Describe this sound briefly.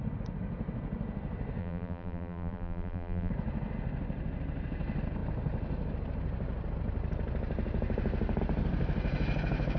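RAF Chinook tandem-rotor helicopter flying past, its rotors beating and its twin turbine engines whining.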